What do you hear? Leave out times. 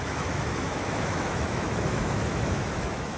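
Ocean surf washing onto a rocky shoreline.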